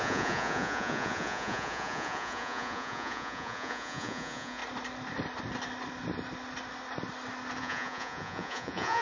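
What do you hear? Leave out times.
Tractor engines running at a grass silage clamp while a Strautmann Giga-Vitesse forage wagon unloads grass onto the heap.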